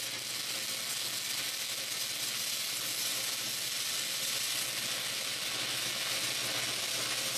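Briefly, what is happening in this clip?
Electric arc welding on steel: a steady crackling hiss of the arc.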